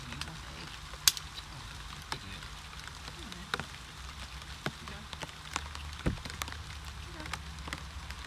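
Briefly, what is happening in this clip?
Rain falling steadily, with many sharp drops ticking on nearby surfaces, over a low steady hum.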